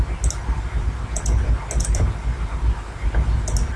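Computer mouse button clicking, with a few quick pairs of short, faint clicks spread over the four seconds, above a low room hum.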